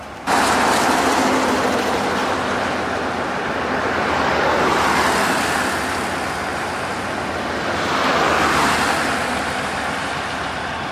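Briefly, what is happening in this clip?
Highway traffic: cars and trucks passing one after another, each swelling and fading away.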